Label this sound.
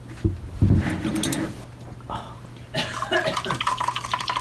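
paintbrush rinsing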